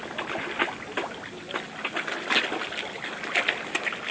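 A dense shoal of fish packed at the water's surface, gulping and slapping the water as they jostle for food, making an irregular patter of wet smacks and small splashes.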